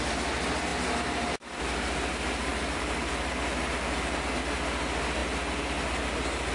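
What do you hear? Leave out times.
Turbo mill pulverizer running steadily while it grinds rubber film offcuts into granules, with its air-conveying cyclone system: a loud, even machine noise with a constant high whine over a deep hum.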